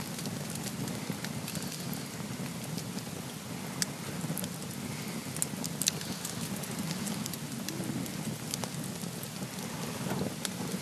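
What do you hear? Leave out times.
Wood fire of burning logs crackling softly, with a few sharp pops scattered through it.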